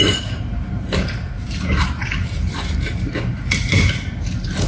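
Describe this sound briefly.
A fork clinking and scraping in a salad bowl, with soft chewing of crunchy salad between.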